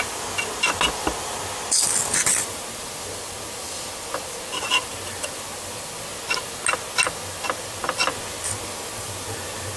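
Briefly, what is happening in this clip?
Wooden stick tapping and scraping against a plastic toy mold and cup while pink batter is spooned into the mold's holes: scattered small clicks in loose clusters.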